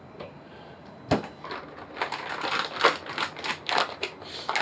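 Kitchen handling noises: one sharp knock, then a quick, irregular run of small clicks and rustles as food and utensils are handled at the stove.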